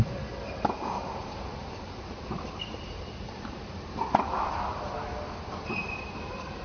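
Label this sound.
tennis ball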